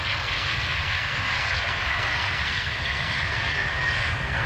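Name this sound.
jet engine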